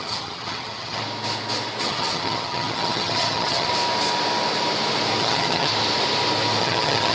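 Several diesel-electric locomotives led by a GM GT22 run steadily as they approach, growing louder. The locomotive horn starts to blow just before the end.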